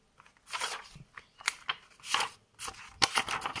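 Sheets of A5 paper rustling and swishing as they are pulled one by one off a held stack and laid onto piles on a table, a short burst about twice a second: uncollated photocopies being collated by hand.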